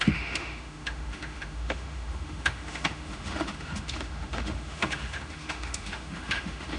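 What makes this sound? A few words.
cable handling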